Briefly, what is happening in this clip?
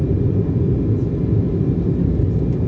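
Jet airliner's engines at takeoff power and its wheels rumbling on the runway, heard inside the cabin during the takeoff roll: a loud, steady, low rumble.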